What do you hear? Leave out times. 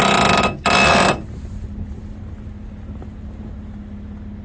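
Pickup truck engine idling with a steady low hum.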